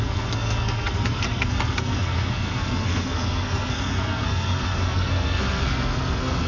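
Battered tempe mendoan and stuffed tofu deep-frying in a large wok of oil: a steady sizzle. Under it runs a steady low engine-like hum, and there are a few light clicks between a half and one and a half seconds in.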